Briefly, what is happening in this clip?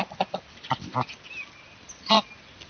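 A flock of domestic geese grazing, giving soft, scattered short calls.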